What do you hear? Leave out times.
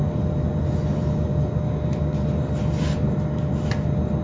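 Steady low background hum, with a few faint pencil strokes scratching on paper as lines are drawn along a ruler.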